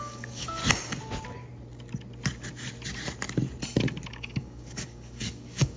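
Knife slicing through a crisp apple, with irregular sharp clicks as the blade hits a glass cutting board.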